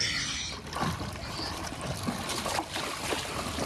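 Pool water splashing and sloshing as a child thrashes and kicks through it, with a sharp splash just after the start.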